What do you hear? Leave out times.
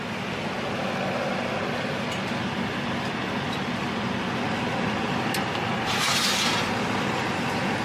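Cosori food dehydrator running with a steady fan hum.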